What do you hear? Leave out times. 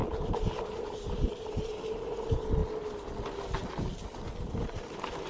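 Onewheel electric board's hub motor whining steadily as it rolls along a dirt trail.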